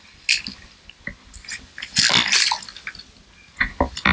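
Short, separate bursts of water splashing and sloshing right at the microphone as a hooked trout thrashes in shallow water at the bank. The loudest burst comes about two seconds in, with several smaller splashes near the end.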